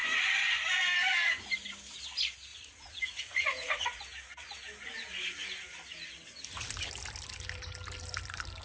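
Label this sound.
chicks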